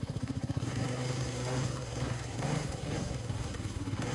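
2005 Honda FourTrax ATV engine idling with an even pulse, then throttled up about a second in and running louder and higher. It eases off briefly near the end.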